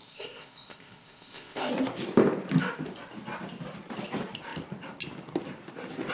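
Dog making a short whine and then snuffling and huffing noises close to the microphone, with rustling from being handled.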